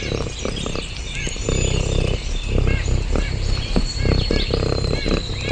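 Cat chewing and licking a piece of food held in a hand, close to the microphone: many short wet clicks and smacks.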